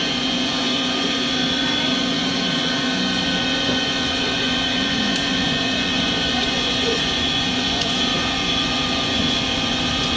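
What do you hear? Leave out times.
Rice-flour chekkalu deep-frying in a wide iron kadai of hot oil: a loud, steady sizzle, with a constant low hum underneath.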